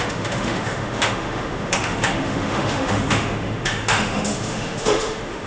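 Inside an Otis Gen2 ReGen lift car, a string of sharp clicks and knocks as the car's push buttons are pressed and the sliding doors work. A louder knock comes about five seconds in.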